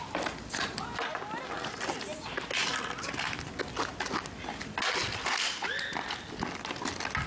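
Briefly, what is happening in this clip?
Street hockey play: sharp, irregular clacks and knocks of sticks and ball on pavement, with voices calling out.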